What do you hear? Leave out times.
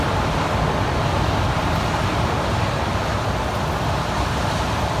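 Wind buffeting the phone's microphone over the steady rush of surf breaking along a beach.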